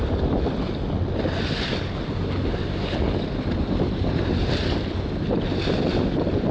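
Wind buffeting the microphone over choppy open water, with waves splashing and hissing every second or two.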